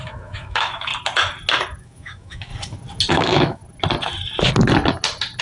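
Close handling noises from hands and small objects at a countertop: a string of light taps and clicks, a louder rubbing thump about three and a half seconds in, and two sharp clicks near the end.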